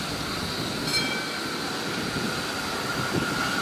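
Melbourne E-class tram pulling away on its rails with a steady running rumble and a thin, steady high whine. A brief higher tone sounds about a second in.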